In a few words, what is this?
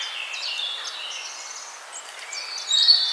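bird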